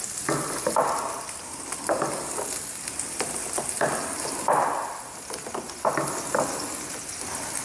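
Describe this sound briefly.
Stainless steel ladle stirring and scooping dosa batter in a glass bowl.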